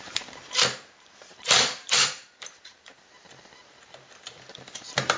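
Cordless power driver run in several short bursts on the screws of a Kirby vacuum's housing, loosening stubborn screws.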